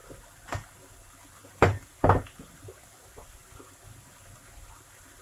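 Vegetables frying faintly in oil in a pan, with three sharp knocks from kitchen handling, the loudest two close together about one and a half seconds in.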